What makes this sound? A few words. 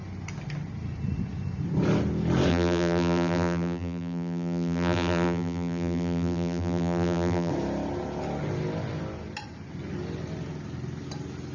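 vehicle engine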